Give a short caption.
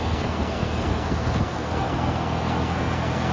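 A small 100 cc Honda scooter engine runs at a steady cruise under road and wind rush.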